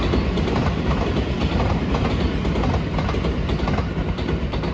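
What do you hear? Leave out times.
A 285 series Sunrise Express sleeper electric train passing at track level.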